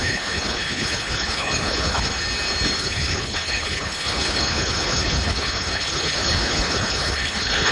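Buildings burning in a large wildfire: a steady, deep roaring rumble. Explosions pop now and then in the background, with a louder surge near the end. Faint steady high tones sit above the roar.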